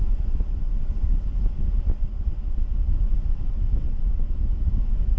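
Truck engine idling, heard from inside the cab as a steady low rumble.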